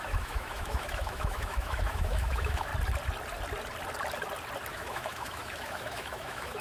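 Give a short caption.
Shallow mountain stream running over flat bedrock and between boulders: a steady rush and trickle of water.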